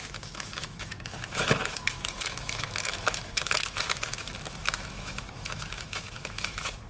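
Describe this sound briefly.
Tissue paper crinkling and rustling as hands unfold and pull it open.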